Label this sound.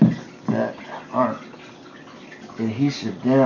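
aerosol spray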